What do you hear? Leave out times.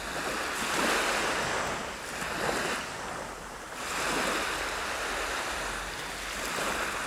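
Small waves breaking and washing up a pebble beach.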